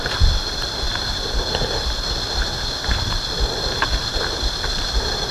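Forest ambience dominated by a steady high-pitched insect drone, with a few scattered footsteps and clicks on the dirt trail.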